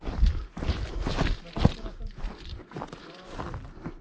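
Footsteps on dry, stony scrubland ground, uneven and irregular, with a faint voice in the background.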